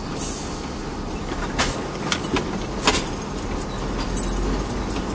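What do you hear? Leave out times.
Inside a Volvo VM truck's cab on a rough dirt road.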